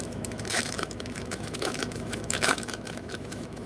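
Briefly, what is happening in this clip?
Foil wrapper of a Bowman Platinum baseball card pack crinkling and tearing as it is ripped open by hand and the cards are pulled out.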